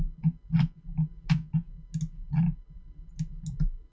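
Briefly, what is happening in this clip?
Computer mouse clicking: a dozen or so short, irregularly spaced clicks.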